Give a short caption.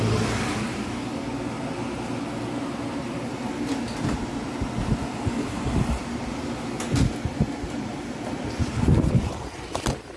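Old air conditioner starting up after a night switched off, running with a steady motor hum; its owner finds the fan a little odd.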